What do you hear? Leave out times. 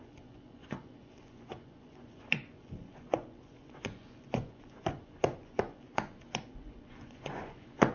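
Fingers pressing and poking fluffy slime in a plastic tub.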